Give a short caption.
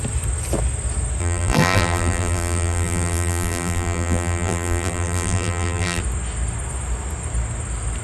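Hammer blows on a wooden garden-fence frame: a single strike.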